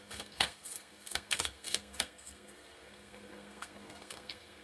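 Tarot cards being handled: a quick run of light clicks and flicks as cards are laid down and drawn from the deck, thinning out about halfway and picking up again with a few more near the end, over a faint steady hum.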